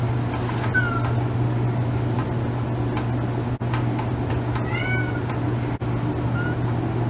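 A house cat meowing in three short calls, about half a second in, around four and a half seconds in, and near the end, the middle one rising and falling; a steady low hum runs underneath.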